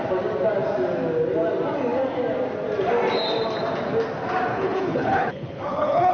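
A voice talking, echoing in a large indoor hall, with a short high whistle tone a little after three seconds in.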